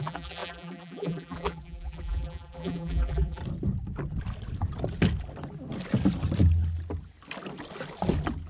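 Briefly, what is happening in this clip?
Small waves slapping and lapping against the hull of a drifting jet ski, in irregular knocks, with wind buffeting the microphone in a low rumble.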